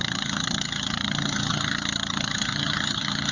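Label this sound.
lawn tractor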